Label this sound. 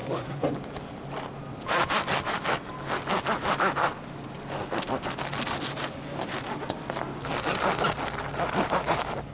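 bread knife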